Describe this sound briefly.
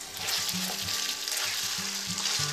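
Skillet of ground lamb and beef filling with broth sizzling while a wooden spoon stirs in corn and peas, with light scrapes and knocks of the spoon against the pan.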